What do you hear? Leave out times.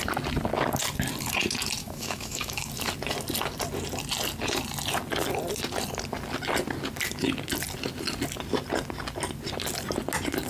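Close-miked chewing of a fried Korean potato hot dog, with wet mouth sounds and a steady run of irregular crunches.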